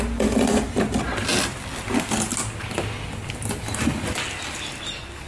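Leafy branches and twigs rustling as they are handled, with scattered light clicks.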